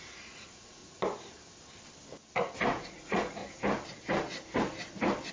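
Chef's knife chopping strips of vegan bacon on a bamboo cutting board: one knock about a second in, then steady chops of the blade against the board, about two a second, through the second half.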